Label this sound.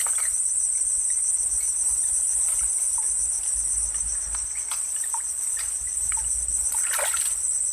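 insects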